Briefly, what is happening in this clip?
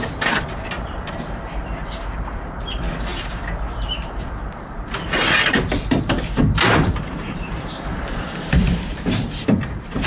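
Steel pry bar levering and knocking at wooden floorboards in hand demolition: irregular knocks and scrapes of metal on wood, several sharp ones spread through.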